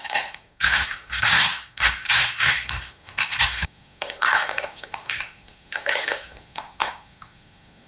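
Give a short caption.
Kitchen utensils working in a glass baking dish while fatteh is layered and topped: a spoon scraping and clinking against the glass, with small pieces dropping in. The sound comes in bursts of rapid clicks and knocks.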